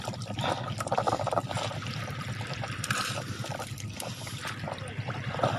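Water trickling and splashing as a wet fishing net is hauled by hand out of the lake over a boat's side, with a steady low hum underneath.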